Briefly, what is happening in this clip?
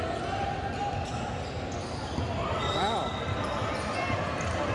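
A basketball bouncing on a hardwood gym floor during play, with players' and spectators' voices carrying through the large, echoing hall.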